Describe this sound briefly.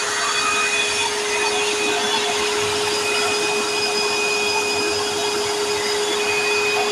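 Kärcher NT 48/1 wet and dry vacuum cleaner running steadily, its motor giving a constant whine over a rush of air, with a fainter high whistle that comes and goes.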